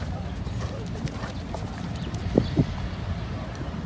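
Hoofbeats of a cantering horse on a sand arena, a string of soft knocks with two louder thuds about two and a half seconds in.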